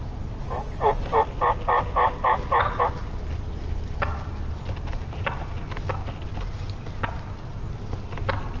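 Wild turkey yelping: a run of about eight yelps, about three a second, growing louder, followed by scattered single short clucks.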